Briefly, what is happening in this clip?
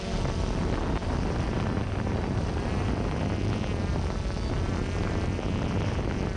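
DJI Phantom 2 quadcopter's four propellers and electric motors running, heard up close from the camera mounted on the drone as it climbs. A loud steady whir with wind on the microphone and a motor whine that wavers in pitch as the throttle changes.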